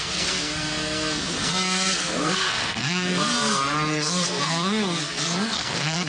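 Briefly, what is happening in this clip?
Several small dirt bike engines revving up and down over and over, their pitches rising and falling and overlapping, over a steady lower engine drone.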